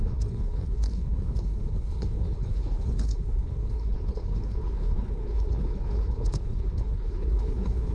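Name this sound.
wind noise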